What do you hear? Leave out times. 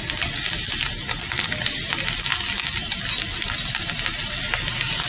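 Vegetables and cabbage leaves sizzling on a very hot sizzler plate.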